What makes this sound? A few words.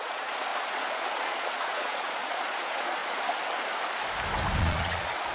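water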